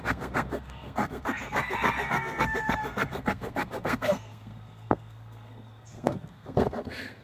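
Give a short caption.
A bare hacksaw blade, held in the hand, sawing into a small block of wood in quick short strokes, with brief pauses between runs.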